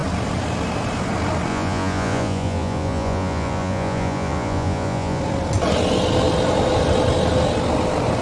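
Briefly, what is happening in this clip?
Handheld hair dryer running, a steady rush of air with a thin motor whine.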